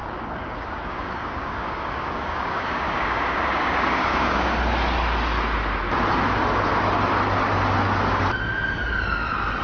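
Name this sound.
siren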